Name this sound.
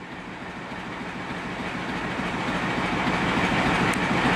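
locomotive drain valve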